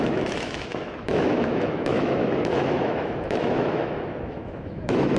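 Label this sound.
explosions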